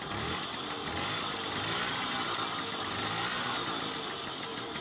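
Lambretta Lamby 150's two-stroke single-cylinder engine running just after starting, revving up and down a little, then easing toward idle with its separate firing beats distinct near the end.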